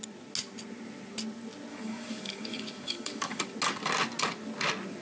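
Plastic Lego pieces clicking and knocking as they are handled: one sharp click about half a second in, then a few softer clicks and rustles near the end.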